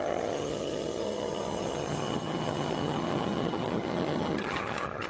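Refrigeration condensing unit with a Copeland scroll compressor running steadily just after switch-on, pumping the system down. Near the end there is a brief fast rattle.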